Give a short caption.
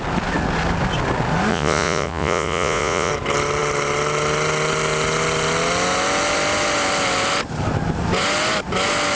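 Drift car's engine running hard and loud, its pitch climbing and falling over and over with many brief sharp breaks in the sound, over a constant noise of tyres and wind as the car slides around the track.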